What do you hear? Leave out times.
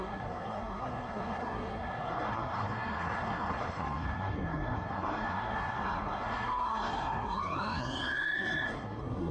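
Strong wind buffeting the microphone over the steady rush of traffic passing on a dual carriageway.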